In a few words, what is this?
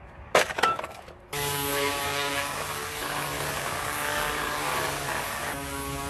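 orbital sander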